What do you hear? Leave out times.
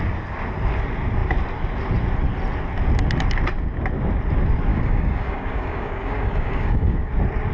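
Wind buffeting a chest-mounted GoPro Hero3's microphone on a moving bicycle.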